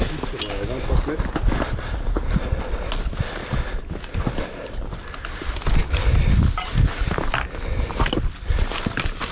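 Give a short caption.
Footsteps crunching and scuffing on a stony trail at walking pace, with irregular sharp clicks of hiking poles striking rock.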